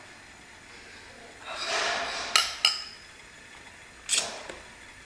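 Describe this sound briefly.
A person eating: mouth clicks and smacks while chewing, with a few audible breaths through the nose.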